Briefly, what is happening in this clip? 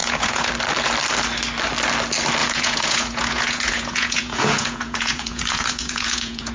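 Crinkling of a hard candy's wrapper as it is worked open by hand, an irregular run of crackles.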